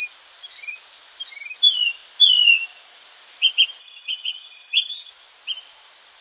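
Bird chirps and whistles: short high notes that sweep up and down in quick groups during the first half, then a run of brief clipped chirps, ending with one high falling note.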